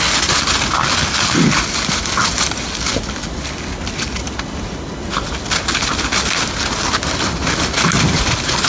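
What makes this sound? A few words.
leaf rustling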